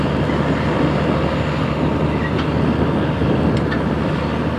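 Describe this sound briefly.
Case IH Steiger 535 articulated tractor's big six-cylinder diesel running steadily under load while pulling a coulter chisel through the soil, a constant low engine drone.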